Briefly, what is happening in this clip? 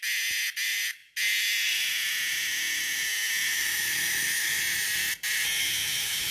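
A cicada held in the hand giving its harsh, high, rattling buzz, the distress call of a cicada that has been caught. The buzz stops dead and starts again many times.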